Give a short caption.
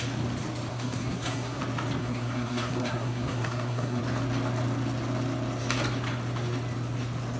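Chain-drive garage door opener running as it closes the door.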